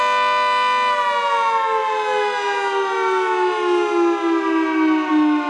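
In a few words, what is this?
warning siren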